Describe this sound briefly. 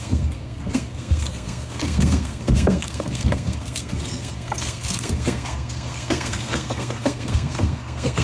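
Puppies scrabbling and clambering on a plastic dog house and toy, with scattered light taps, knocks and patters, a few thuds among them, over a low steady hum.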